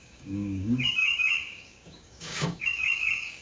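A songbird singing the same short phrase of quick high notes over and over, about once every two seconds. A single sharp knock sounds about two and a half seconds in.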